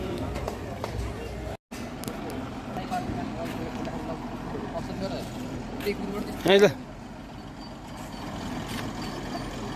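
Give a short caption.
Road ambience with a vehicle engine running and faint voices.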